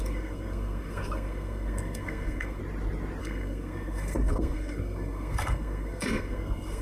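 Scattered clicks and a few heavier knocks from computer use at a desk, typical of a mouse and keyboard. The loudest knock comes about six seconds in, over a low steady hum.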